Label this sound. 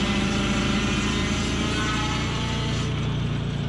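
sawmill engine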